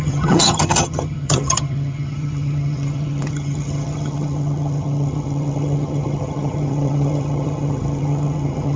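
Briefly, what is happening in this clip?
A truck's diesel engine idling steadily.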